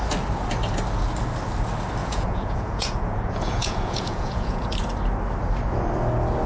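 Bicycle chain clicking and rattling in gloved hands as it is fed through the chain guide: a handful of short, sharp metallic clicks, spaced irregularly, over a steady low rumble.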